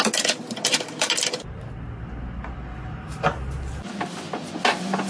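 Metal wrench clicking quickly on a nut as a leg-bracket bolt is tightened. The clicking stops about one and a half seconds in, followed by a few scattered clicks and taps.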